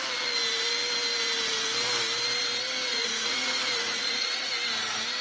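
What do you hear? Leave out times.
Milwaukee M18 Fuel cordless chainsaw cutting into an alligator juniper trunk, its electric motor whining with a pitch that wavers as the chain loads up in the wood.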